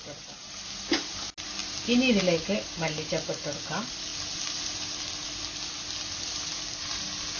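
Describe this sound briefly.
Onion and shredded chicken frying in oil in a nonstick pan, sizzling steadily while being stirred with a plastic spoon.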